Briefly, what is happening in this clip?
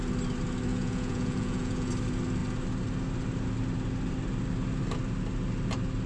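Combine harvester running steadily with an even mechanical drone.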